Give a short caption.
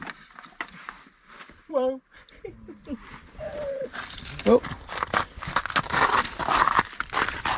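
Hikers scrambling up a steep, wet, icy rock slab: grunts and wordless exclamations.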